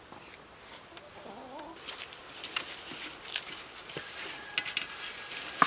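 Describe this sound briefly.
Hens clucking.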